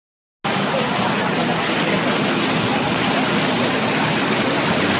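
Steady rushing noise of heavy rain and floodwater, cutting in abruptly about half a second in after dead silence.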